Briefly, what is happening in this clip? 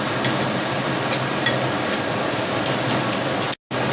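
Sliced beef frying in a wok with a steady sizzle.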